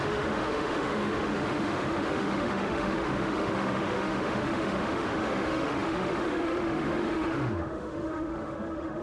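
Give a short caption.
Personal watercraft engine running at speed, loud and steady, under the hiss of rushing water and wind on the craft-mounted camera.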